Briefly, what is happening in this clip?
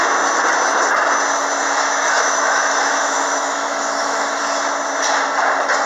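Paver cubing line and sheet inserter machinery running: a steady hum and a thin high whine under a wash of machine noise.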